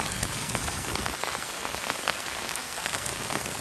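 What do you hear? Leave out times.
Heavy rain from a typhoon falling steadily, a dense unbroken hiss of drops hitting the ground.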